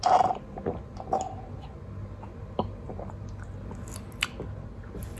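Mouth sounds of drinking coffee from a mug: a sip about a quarter of a second in, then soft swallowing and small lip and tongue clicks.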